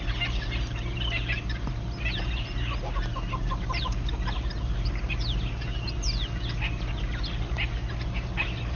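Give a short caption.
Wild birds calling in a busy chorus of short chirps and fowl-like clucking calls.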